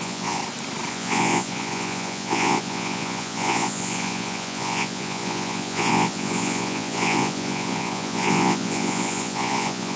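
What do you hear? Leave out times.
Domestic cat purring softly and steadily.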